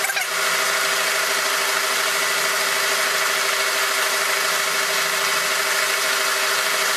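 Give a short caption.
Kearney & Trecker 2K milling machine running steadily, its roughing shell mill taking a heavy roughing cut in a steel bar, with a steady machine hum and tones over the cutting noise.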